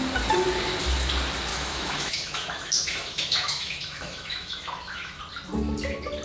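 Shower water hissing and splashing onto a person in a tiled shower stall. The hiss thins about two seconds in, leaving scattered drips and splashes.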